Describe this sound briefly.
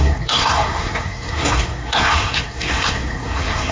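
Wooden spatula stirring raw chicken gizzards and livers coated in a wet vinegar-and-spice mix in a nonstick wok: wet squelching and scraping, with several sharper scrapes or knocks against the pan.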